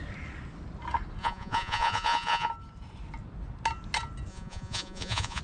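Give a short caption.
Metal mess-tin pan clinking and ringing against a camp stove.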